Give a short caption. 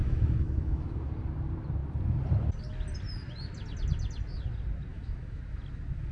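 Outdoor ambience.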